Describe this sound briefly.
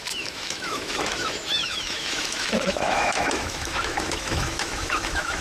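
Mountain bike rolling downhill on a rocky dirt track: tyres crunching over loose stones and the bike rattling.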